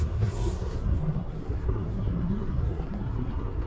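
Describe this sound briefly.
Truck engine and road noise inside the cab while driving at highway speed.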